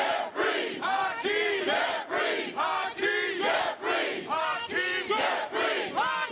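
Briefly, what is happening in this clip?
Crowd of supporters chanting in unison, a short shout repeated over and over in a steady rhythm.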